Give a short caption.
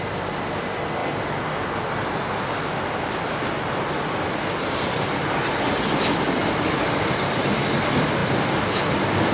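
An electric multiple unit train passing slowly on a curve.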